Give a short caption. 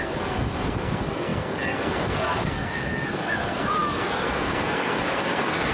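Surf washing on the beach with wind buffeting the microphone, and birds giving several short, thin calls over it.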